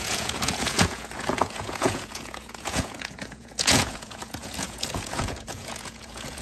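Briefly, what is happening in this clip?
Zip-top plastic freezer bags holding frozen meat crinkling and rustling as hands open and handle them.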